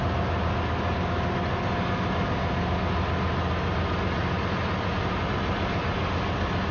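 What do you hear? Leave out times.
Steady, loud machinery din of a ship's engine room: running engines give a deep hum, with a couple of steady whining tones above it.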